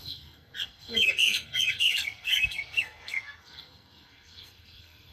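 Bird calls: a run of sharp squawks and chirps lasting about two seconds, starting about a second in.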